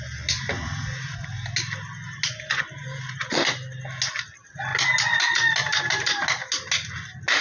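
Ratcheting PVC pipe cutter clicking as its handles are squeezed shut on blue PVC pipe. Scattered clicks give way about halfway to a quick run of clicks, then a few louder snaps near the end as the blade cuts through.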